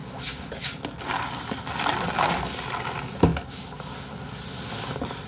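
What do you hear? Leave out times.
Small handling noises: scattered clicks, scrapes and rustles.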